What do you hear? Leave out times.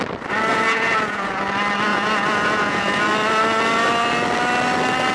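Racing kart's 100cc two-stroke engine heard onboard.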